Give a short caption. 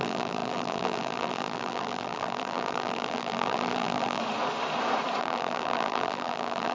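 Heavy rain pouring down steadily in a thunderstorm, an even hiss with no thunderclap.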